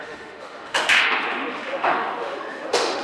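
Sharp clacks of pool balls striking each other: one about half a second in, then three in quick succession near the end, over background voices.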